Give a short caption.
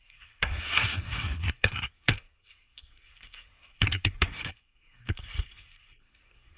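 Irregular knocks, clicks and scraping against the sheet metal of a ventilation duct as work goes on inside it.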